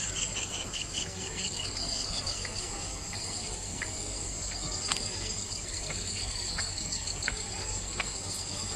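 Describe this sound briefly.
Insects calling in a field: a steady high-pitched drone.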